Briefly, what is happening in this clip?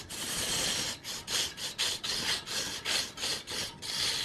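Turning tool cutting into wood spinning on a lathe: a steady, hissing scrape broken by many short gaps as the cut breaks off and starts again.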